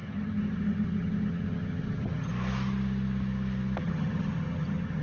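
Car driving at a steady speed, heard from inside the cabin: a loud, steady low engine drone with road noise. The drone's pitch shifts slightly about halfway through, and there are a couple of faint clicks.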